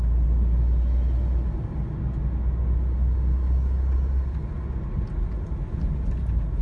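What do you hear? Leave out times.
A 2003 Audi TT heard from inside its cabin, driving slowly at low revs: a steady low rumble of engine and road noise that swells and dips a few times.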